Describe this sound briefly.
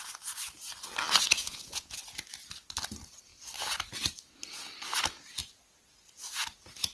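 Pokémon trading-card booster pack being torn open and its cards handled: a string of short, faint crinkles, tears and scrapes of foil wrapper and card stock.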